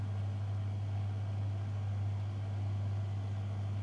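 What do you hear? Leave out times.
Beko WM74155LS washing machine running steadily.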